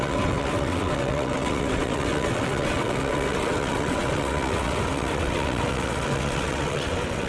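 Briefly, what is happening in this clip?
Two coupled Class 86 electric locomotives running past.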